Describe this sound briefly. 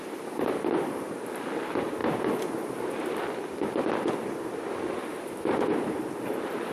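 Fireworks display.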